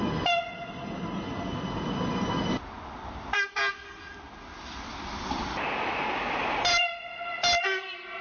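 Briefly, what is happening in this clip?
Passing trains sounding many short horn blasts, several in quick succession in places, with the rushing noise of the trains between them. The background changes abruptly several times where separate recordings are cut together.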